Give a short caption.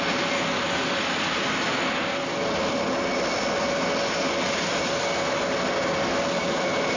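Aircraft engine running steadily on the ground, a loud even noise with a high steady whine over it.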